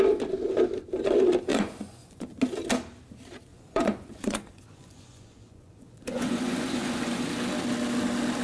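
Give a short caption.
A few sharp clicks and knocks from handling the food processor's lid and bowl.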